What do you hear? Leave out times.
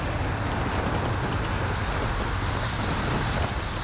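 Steady road noise from a car driving on a wet highway in the rain, heard from the hood: tyre hiss on the wet pavement over a heavy rumble of wind on the microphone, with passing traffic.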